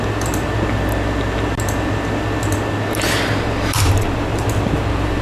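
Computer mouse clicking a few times, faintly, with one louder click about three and a half seconds in, over a low steady hum.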